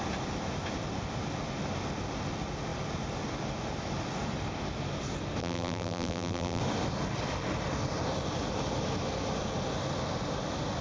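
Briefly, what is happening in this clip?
Steady engine drone and rushing air inside a small propeller airplane's cabin as it descends to land.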